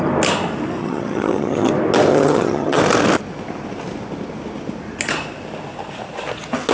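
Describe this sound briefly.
Aggressive inline skates rolling on pavement and grinding along concrete ledges and metal handrails, with more than a dozen sharp landing clacks and slaps.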